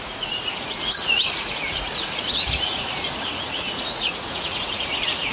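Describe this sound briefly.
A woodpecker pecking at hard wood: irregular runs of quick, sharp taps.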